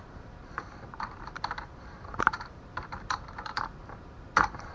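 Typing on a computer keyboard: a run of faint, irregular key clicks, with a couple of harder taps near the middle and towards the end.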